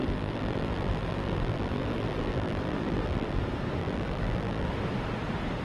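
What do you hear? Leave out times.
Gulf surf washing up a sandy beach, with wind buffeting the microphone in a steady rumble.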